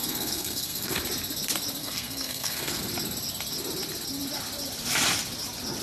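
Insects chirping in a steady, high, pulsing chorus, with scattered faint clicks and a brief rustling swish about five seconds in.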